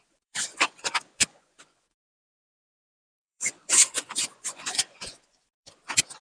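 Nylon tent fabric rustling and crinkling as it is handled and folded, in three bursts with dead silence between them.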